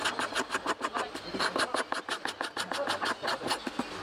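Sandpaper rubbed fast back and forth over the wooden joint of a cricket bat's handle and blade, making a quick, even rhythm of scratchy strokes, about eight to ten a second, with a brief pause a little over a second in.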